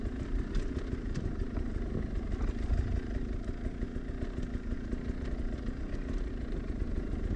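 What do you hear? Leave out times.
Sherco 300 SE Factory two-stroke enduro motorcycle engine running at low, fairly steady revs while being ridden slowly along the trail.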